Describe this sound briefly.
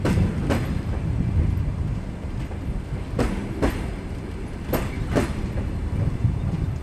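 Passenger coaches of a departing train rolling past at low speed: a steady rumble from the wheels and bogies, with sharp irregular clicks and clacks as the wheels cross rail joints.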